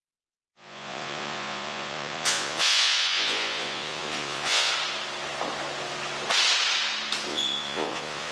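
Fight-rehearsal movement: several sharp smacks and swishes over a steady low hum. The sound starts about half a second in and cuts off suddenly near the end.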